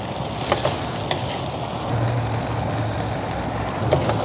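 Egg frying in a pan over a butane camp stove: a steady sizzle with a few faint ticks. A low hum comes in about two seconds in.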